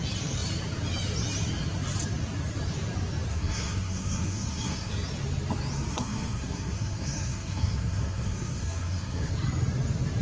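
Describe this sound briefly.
Outdoor ambience: a steady low motor-like hum.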